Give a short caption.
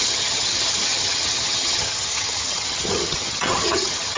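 Chicken breasts sizzling on a Blackstone flat-top griddle, with a metal spatula clacking sharply against the steel plate a few times as the pieces are flipped.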